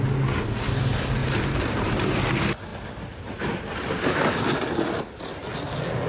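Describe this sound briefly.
Skick electric snow scooter running over snow.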